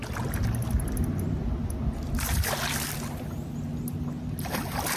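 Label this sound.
fish splash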